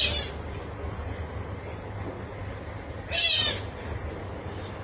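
Indian grey hornbill giving two short, high calls about three seconds apart, over a steady low hum.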